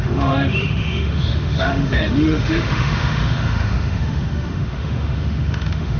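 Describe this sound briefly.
Steady low rumble of road traffic, motorbikes among it, with faint voices in the background.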